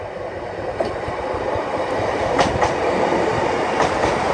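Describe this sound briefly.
East Midlands Railway diesel multiple unit passing close by, growing louder as it approaches and fading as it goes, with sharp wheel clicks over the rail joints as it passes.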